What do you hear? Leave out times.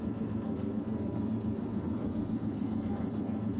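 Steady low hum of an idling vehicle engine, with a fast, even high-pitched pulsing over it.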